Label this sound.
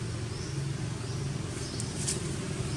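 vehicle engine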